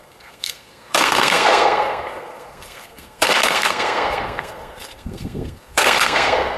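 Glock 17 9 mm pistol firing three loud shots about two and a half seconds apart, each trailing off in a long echo.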